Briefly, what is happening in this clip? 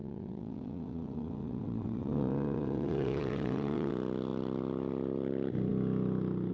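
1990 Harley-Davidson FXR's Evolution V-twin engine accelerating hard through the gears, its pitch climbing and falling back at each shift.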